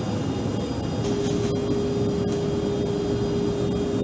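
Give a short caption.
Steady mechanical drone of aircraft machinery heard inside a transport aircraft's cargo hold.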